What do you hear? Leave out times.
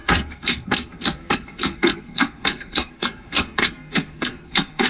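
Hydraulic shop press being pumped by its hand lever to bring the ram down.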